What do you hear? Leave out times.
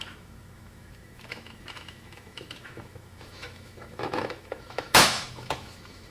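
Light plastic clicks and scrapes of a flat-tip screwdriver prying at the plastic top case of an iBook G3 clamshell laptop.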